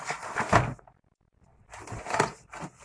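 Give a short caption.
A small cardboard box being turned over and handled in gloved hands: a series of short scraping, rustling noises.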